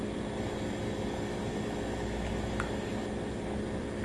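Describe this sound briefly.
Steady low hum and hiss of room tone.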